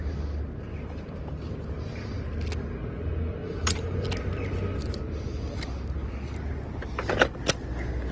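Metal clinking and scraping as a magnet-fishing find is handled, a handful of sharp clicks with the loudest near the end, over a steady low rumble.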